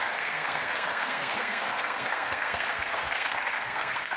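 Large audience applauding, many people clapping steadily.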